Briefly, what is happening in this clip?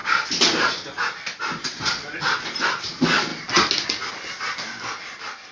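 Dog panting hard with short whimpers, amid irregular knocks and scuffles as it moves and jumps about.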